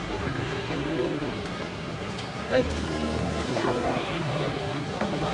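Steady hum of street traffic with faint voices of people around.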